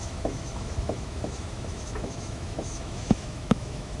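Handwriting: a writing implement scratching out short strokes, with two sharp taps near the end.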